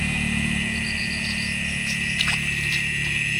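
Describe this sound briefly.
Night insect chorus: a steady high-pitched drone.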